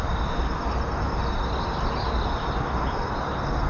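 Outdoor ambience: wind rumbling on the microphone, with a faint steady high chirring of insects.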